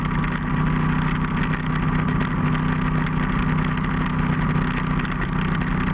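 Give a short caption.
Motorcycle engine running at steady cruising speed with wind rush, heard from the riding bike itself.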